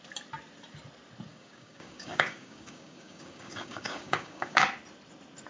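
Kitchen utensils knocking and clinking while cooking: scattered sharp knocks, thickest in the second half and loudest about four and a half seconds in.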